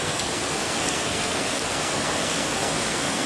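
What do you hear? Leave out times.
Whitewater rushing over boulders in a mountain river: a steady, loud, even rush of water.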